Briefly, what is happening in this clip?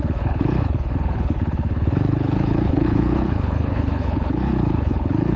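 An off-road vehicle's engine running continuously under changing throttle, its pitch rising and falling, with rattling and scraping from the vehicle over rough ground.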